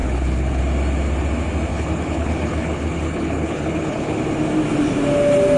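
Heavy diesel trucks coming closer, their engines running with a low rumble that grows louder. Near the end a steady higher tone comes in, with another tone sliding down beneath it.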